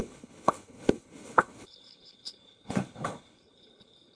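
Four quick plops, each rising in pitch, about half a second apart. About two seconds in, they give way to a faint steady high tone with two soft brief sounds.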